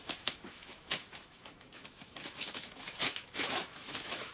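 Gift-wrapping paper being torn and crinkled by hand as a present is unwrapped: irregular short rips and crackles, the loudest about two and a half to three and a half seconds in.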